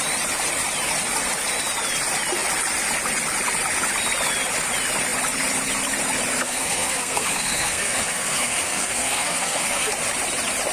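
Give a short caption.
Shallow forest stream running over rocks, an even rushing of water under a steady high-pitched drone.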